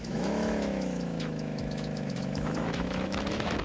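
Motorcycle engine under throttle: its pitch climbs quickly about half a second in, then holds high, sagging a little and rising again, and stops suddenly near the end.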